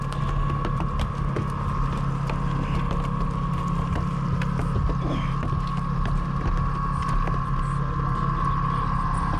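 Boat's outboard motor running steadily: a constant low hum with a higher steady whine over it, with scattered light clicks and knocks.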